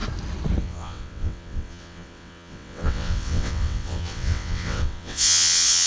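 Wind buffeting the microphone, with scattered knocks. A little over four and a half seconds in, a loud, steady hiss cuts in abruptly.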